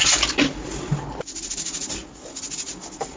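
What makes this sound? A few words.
spray bottle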